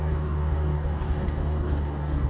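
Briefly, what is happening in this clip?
Car engine and road noise heard from inside the cabin while driving, a steady low hum.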